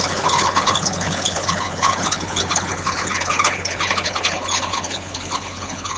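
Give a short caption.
Tractor-drawn potato digger clattering as its shaking rod grates sift soil and potatoes, over the steady running of the tractor's engine.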